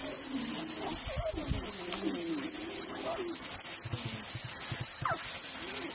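Lion cubs giving soft, wavering calls, many short calls overlapping. A high, even chirp repeats about twice a second behind them.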